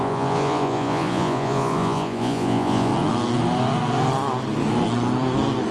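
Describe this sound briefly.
Several HPI Baja 1/5-scale RC buggies' small two-stroke petrol engines revving up and down, their pitches overlapping and sliding as they race.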